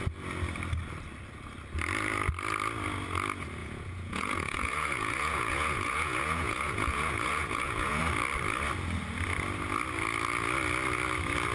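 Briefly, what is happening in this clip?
Four-stroke sport quad engine running hard under race throttle, its pitch rising and falling as the rider works the throttle.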